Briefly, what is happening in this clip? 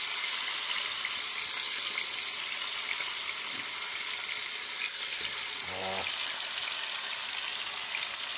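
Pork pieces sizzling as they fry in hot fat in a cast-iron pot. The sizzle starts as the meat goes in and settles into a steady hiss that slowly eases.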